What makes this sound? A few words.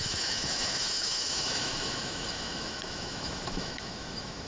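tyres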